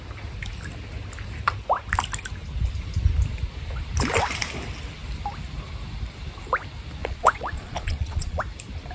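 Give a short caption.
Carp feeding at the surface on floating dog biscuits: scattered small plops and sucking pops at irregular intervals.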